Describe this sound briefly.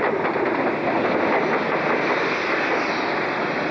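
InterCity 125 High Speed Train (Class 43 power cars with Mk3 coaches) running past, its wheels clicking rapidly over rail joints under a steady rumble.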